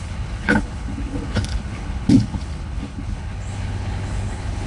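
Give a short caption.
Knocks and light clatter of storage items being handled and set down in an SUV's cargo area.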